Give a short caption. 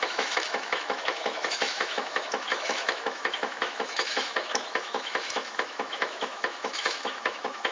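Bing sheet-metal bucket elevator, belt-driven by a Wilesco D16 toy steam engine, its chain and buckets rattling and clattering with a regular ticking as they lift caraway seeds.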